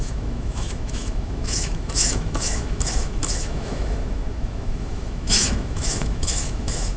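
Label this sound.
paintbrush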